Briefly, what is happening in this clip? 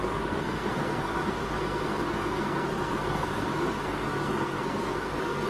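Diesel shunting locomotive's engine running steadily under way, a constant drone with a steady whine over it, with the rumble of the locomotive's wheels on the rails.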